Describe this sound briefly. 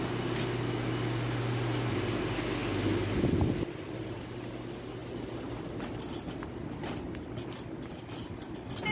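Metal shopping cart rolling and rattling as it is pushed, with many small clicks.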